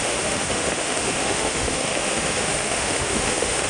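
Heavy rain falling steadily on foliage and ground, an even hiss that holds at one level throughout.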